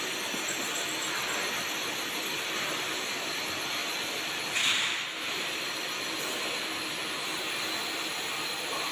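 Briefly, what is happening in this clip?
Steady machine-shop noise from CNC lathes running.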